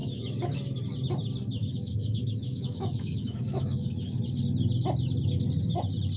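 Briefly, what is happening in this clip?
Fowl clucking in short, scattered calls over a steady low rumble and a constant high chirring.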